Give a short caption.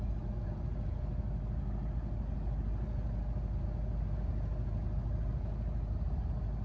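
1931 Ford Model A's four-cylinder engine running steadily while driving, with road noise, heard from inside the cabin.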